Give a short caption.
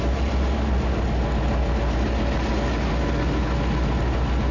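Diesel locomotive running, heard from inside its cab as it rolls along yard track, with a thin steady whine over the engine.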